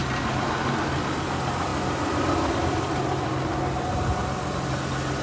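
1995 Toyota Camry engine idling steadily in drive with the brakes applied, a constant low hum.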